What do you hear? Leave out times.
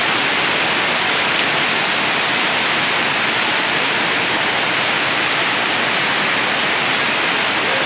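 Heavy rain falling in a steady, even hiss that does not let up.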